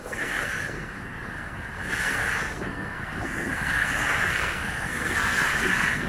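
Small wind-driven waves washing onto the shore in repeated surges every second or two, with wind rumbling on the microphone.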